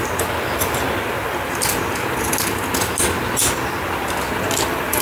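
Scissors cutting a thin strip of craft paper, faint, with a few short sharp clicks over low room hiss.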